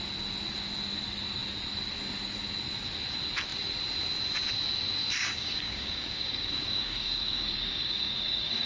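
PE mosquito-net extrusion line with a rotating die head running: a steady machine hiss with a high, steady whine over it and a faint low hum. A few sharp clicks come around the middle.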